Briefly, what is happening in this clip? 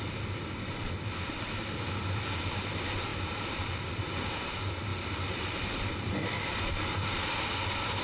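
KTM 300 XC two-stroke dirt bike engine running while riding a dirt trail, mixed with wind rushing over the camera microphone.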